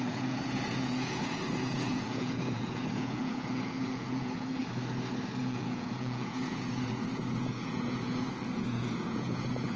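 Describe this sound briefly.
John Deere 6810 self-propelled forage harvester picking up grass silage, with a tractor and trailer running alongside. Their engines and machinery make a steady, continuous drone that slowly fades as they move away.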